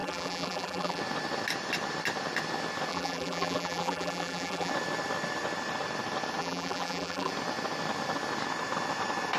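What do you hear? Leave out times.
Used-oil stove burner running with a steady rushing noise and a thin, steady high whine. Sharp metal clinks cut in as the burner's lid is handled with a metal rod.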